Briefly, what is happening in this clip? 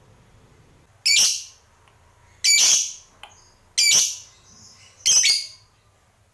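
Rosy-faced lovebird (blue colour mutation) giving its 'ngekek' long chatter.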